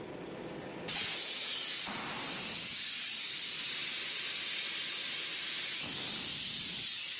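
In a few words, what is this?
air brake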